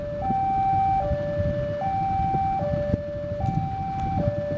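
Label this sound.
crossing alarm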